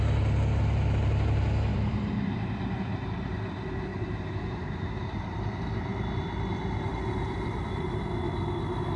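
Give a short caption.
Diesel engine of a Mercedes-Benz Axor truck tractor running as it pulls a flatbed trailer loaded with a precast concrete beam slowly past.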